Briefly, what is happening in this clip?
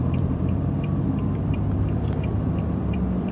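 Car cabin sound while driving: a steady low engine and road hum.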